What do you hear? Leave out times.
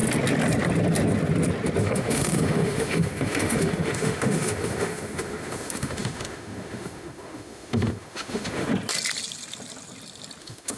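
Canoe hull breaking through thin skim ice.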